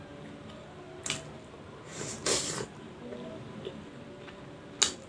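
Soft wet squishing of fingers mixing and squeezing rice with sauce, in a few short bursts, the loudest about two seconds in, with a sharp click a little past halfway. Near the end comes a wet mouth sound as a handful of food is taken into the mouth.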